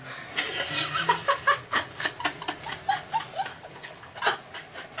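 Two young men laughing hard, in quick repeated bursts. Underneath, oil hisses and spits with sharp pops in a frying pan where a kitchen sponge is frying.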